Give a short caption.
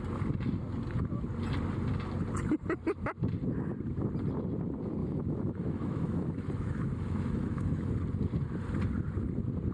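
A sailboat's motor running at a steady pitch, a hum with a constant tone.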